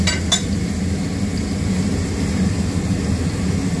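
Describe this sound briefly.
A steady low rumble of background noise.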